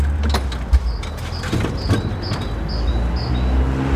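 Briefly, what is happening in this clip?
Outdoor traffic and birdsong.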